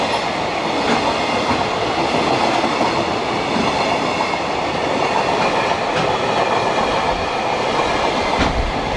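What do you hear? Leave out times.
Container freight train's flat wagons rolling past, wheels clattering rhythmically over rail joints with a steady rumble.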